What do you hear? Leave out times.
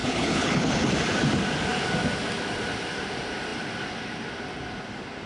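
Red Deutsche Bahn regional train of double-deck coaches passing below and running away along the track.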